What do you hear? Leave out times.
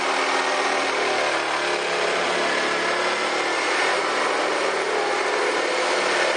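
Corded jigsaw running steadily, its blade sawing a round hole through the plastic lid of a picnic cooler: a constant motor whine over the rasp of the cut.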